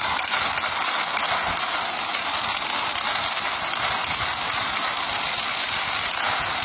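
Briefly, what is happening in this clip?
Ground-level fireworks, fountains and cakes, giving off a steady, dense crackling hiss, with scattered dull thuds of shots being launched underneath.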